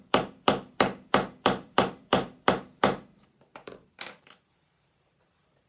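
A small hammer striking a metal eyelet-setting tool ten times in quick succession, about three blows a second, to set a metal eyelet through layered fabric on a wooden tabletop. A few lighter knocks and clinks follow.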